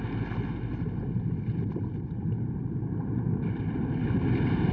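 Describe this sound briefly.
Sea waves surging against a rocky coast.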